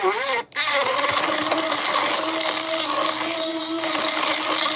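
Stick blender switching on about half a second in and running at a steady pitch, its blade churning melted soap-making oils in a plastic bowl.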